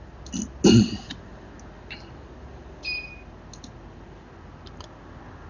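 Computer mouse clicks, a handful of single clicks spread a second or so apart, with a brief voice sound about a second in.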